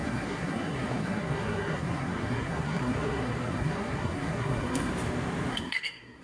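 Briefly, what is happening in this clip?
Steady low hum and hiss of kitchen room noise.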